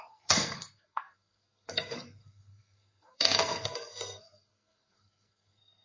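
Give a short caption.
A hand-held spark gas lighter clicking at a gas stove burner.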